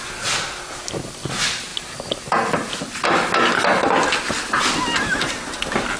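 Steel pry bar levering between a car's frame and body at a body mount to break it free: a quiet start, then a run of sharp metallic clicks and knocks from a little under halfway.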